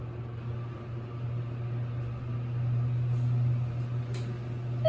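Dover elevator, modernized by thyssenkrupp, travelling up in its car with a steady low hum. A short chime sounds near the end as the car reaches the floor.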